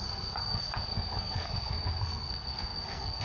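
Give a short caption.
A steady high-pitched insect drone over a low rumble, with scattered sharp clicks and knocks.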